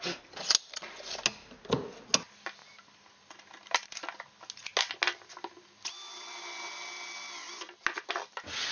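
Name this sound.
cordless drill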